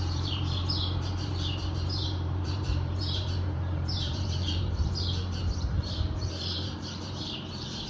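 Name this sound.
birds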